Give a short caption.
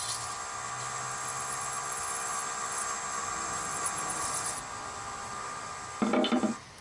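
Nova DVR-XP wood lathe running with a steady whine while a parting tool cuts a groove into a spinning plastic cutting-board disc.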